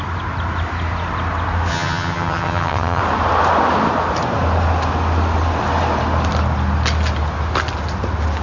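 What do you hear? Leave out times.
Footsteps on a gravel lot.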